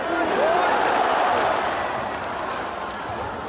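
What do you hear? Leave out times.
Arena crowd noise during live basketball play, with ball bounces on the hardwood court and crowd voices.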